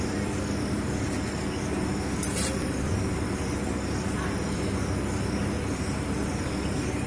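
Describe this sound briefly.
Outdoor ambience of insects chirping in a steady, high, evenly pulsing chorus, over a low steady hum.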